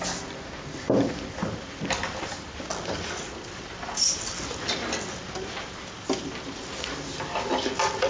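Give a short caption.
Congregation stirring: scattered light knocks, clicks and rustles.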